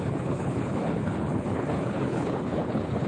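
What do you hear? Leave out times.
Wind buffeting the microphone as it travels across an open bridge: a loud, steady rush with no distinct events.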